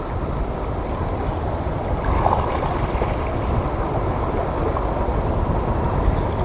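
Wind buffeting the microphone: a steady low rumble with no clear pitch.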